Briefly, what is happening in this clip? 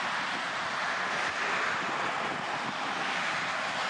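Steady roar of road traffic.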